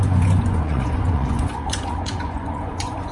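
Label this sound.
chopsticks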